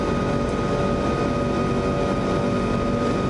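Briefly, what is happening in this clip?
Airbus A340-600 cabin sound heard from a window seat over the wing during the climb after take-off: a steady jet-engine drone with a rumble and whining tones from the Rolls-Royce Trent 500 engines.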